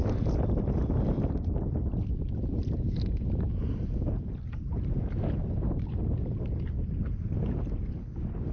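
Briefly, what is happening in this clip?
Strong wind buffeting the microphone as a steady low rumble, with scattered small clicks and knocks from handling a fish with pliers and a lip gripper over a kayak landing net.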